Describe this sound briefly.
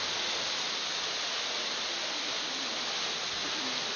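Waterfall.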